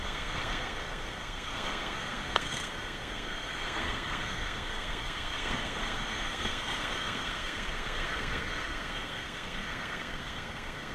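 River whitewater rushing steadily around a kayak running a rapid, with one sharp knock nearly two and a half seconds in.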